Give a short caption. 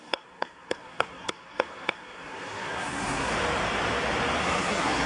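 Wind and traffic noise on a bicycle-mounted camera riding along a city street.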